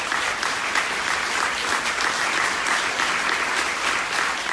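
Audience applauding: many people clapping at once, dense and steady.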